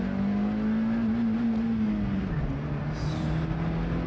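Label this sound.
car engine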